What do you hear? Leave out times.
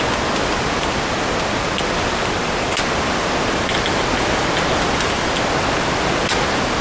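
Scattered small clicks and taps, about ten irregularly spaced, as fingers work the ribbon-cable connectors and plastic parts inside an opened Dell 3100 Chromebook, over quiet room tone.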